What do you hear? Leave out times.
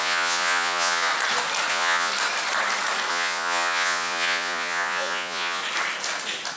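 Audience applauding.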